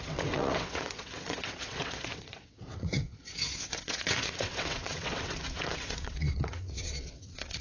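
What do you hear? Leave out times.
Bars of reformed purple gym chalk being crushed and crumbled by hand into a tub of chalk powder: dense crunching and crackling, broken by a few brief pauses.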